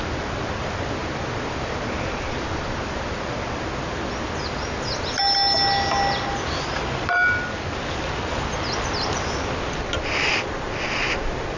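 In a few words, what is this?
metal clink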